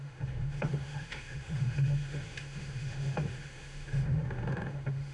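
A sportfishing boat's engine runs with a steady low hum. Several short sharp clicks and a brief fast rattle near the end sound over it.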